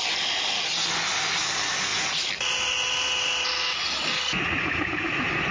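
Power tools working metal in quick succession. First an angle grinder cuts metal tube with a steady hiss. From about the middle a cordless drill's motor whines at high speed, then near the end the drill's abrasive attachment scrubs against a small steel part.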